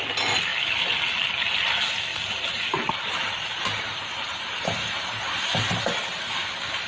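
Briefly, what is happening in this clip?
Sliced bitter gourd, tomato and garlic sizzling in a wok while a spatula stirs and scrapes them, with scattered clicks of the spatula against the pan.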